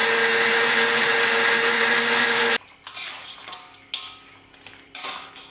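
Panasonic MX-GM1011 blender running steadily with a motor hum, grinding shallots, garlic and ginger into a paste. It cuts off abruptly about two and a half seconds in. Then a spoon scrapes and knocks against a wok as crab pieces in curry are stirred, with a few sharp clacks.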